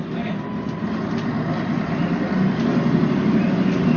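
Scania N113CRB city bus heard from inside the cabin while under way: its rear-mounted 11-litre six-cylinder diesel running with a steady low hum, getting a little louder about two and a half seconds in, with occasional short rattles.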